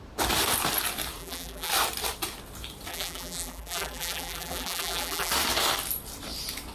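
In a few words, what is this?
cat tunnel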